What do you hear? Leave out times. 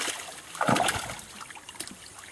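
Pond water splashing and sloshing around a seine net being hauled in by hand.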